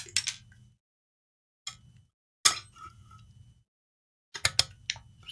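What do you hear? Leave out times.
Battery analyser's white metal case and its internal parts being handled and pried open by gloved hands: a series of separate light metallic clicks and clinks.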